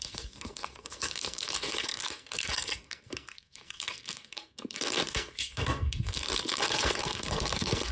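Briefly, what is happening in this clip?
Foil wrapper of a trading card pack crinkling and tearing as it is opened by hand, in two long spells of crackling.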